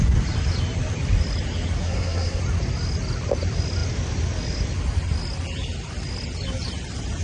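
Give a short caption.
Outdoor field ambience.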